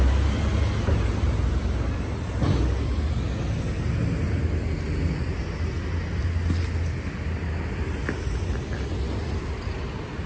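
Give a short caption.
Heavy diesel engine of a snow-clearing wheel loader running under passing street traffic.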